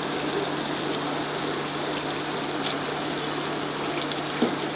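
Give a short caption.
Banana-and-wheat-flour batter balls frying in hot oil in a multi-cavity appe pan, a steady sizzle.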